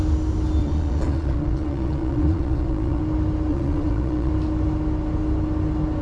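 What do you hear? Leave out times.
KiHa 11 diesel railcar running along the line, heard from inside the car: a steady engine drone with a constant hum over the rumble of the wheels on the rails.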